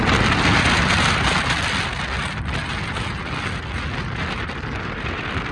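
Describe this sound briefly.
Road and wind noise from a moving car, a steady rushing of tyres on asphalt and air around the car, heavy in the low rumble.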